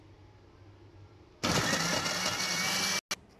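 Panasonic mixer grinder motor switched on, running loudly for about a second and a half as it grinds torn bread into crumbs in its steel jar. It starts suddenly about one and a half seconds in and stops abruptly, with one brief extra burst just after.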